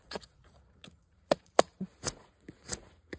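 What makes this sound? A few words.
wood batoning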